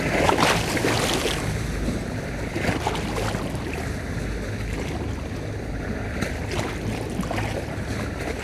Porte-Joie, France - Eurasian wren
An eurasian wren is singing and a boat is passing by on the Seine river.
22 September 2016, 16:30